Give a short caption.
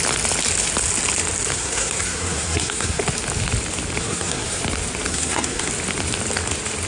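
Steady rain falling on pavement, with many small drop ticks over a low rumble.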